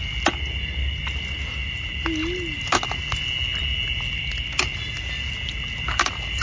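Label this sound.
water splashing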